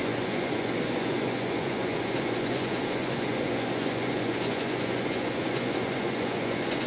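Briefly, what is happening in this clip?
Steady rumble and hum inside a jet airliner's cabin as it taxis on the ground with its engines at idle, with a few faint clicks along the way.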